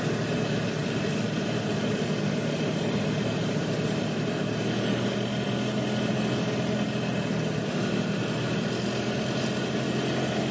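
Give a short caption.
ATV engine running under way, its pitch rising and falling as the throttle changes.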